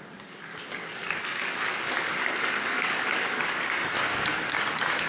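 Audience applauding, building up over about the first second, with sharp individual claps standing out.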